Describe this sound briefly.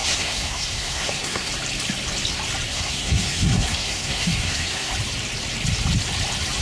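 Water trickling steadily into a waterhole.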